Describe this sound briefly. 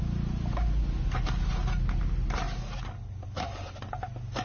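Knife cutting apples.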